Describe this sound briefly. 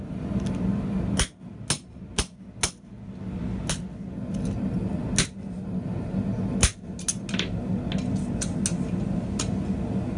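Hammer blows on the top die of a blacksmith's guillotine tool, fullering a hot steel spatula handle on the anvil: sharp metallic strikes at irregular intervals.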